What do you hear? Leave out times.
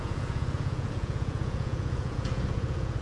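A motorcycle being ridden.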